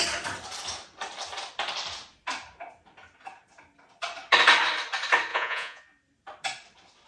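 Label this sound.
toys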